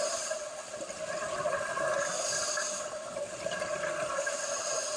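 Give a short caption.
Scuba regulator breathing heard underwater through a camera housing.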